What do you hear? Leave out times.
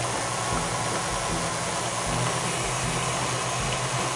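KitchenAid Ultra Power stand mixer running steadily, its motor drone and beater churning butter and eggs in a stainless-steel bowl.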